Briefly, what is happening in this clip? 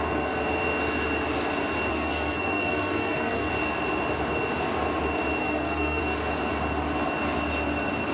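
EMD diesel-electric freight locomotives and their cars rolling slowly past, a heavy steady engine rumble under a high steady whine.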